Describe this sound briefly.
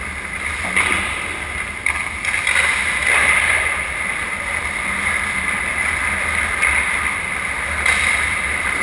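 Ice hockey played on an indoor rink: skates scraping across the ice with scattered sharp clacks of sticks and puck, over a steady high hum.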